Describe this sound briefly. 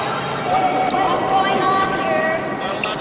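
Overlapping, unintelligible voices of several people during a scuffle on a stone floor, with sharp knocks and clicks of bodies and gear.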